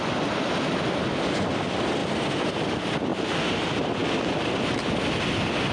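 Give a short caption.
Tokaido Shinkansen Nozomi bullet train running past on the viaduct: a steady rushing noise with wind buffeting the microphone.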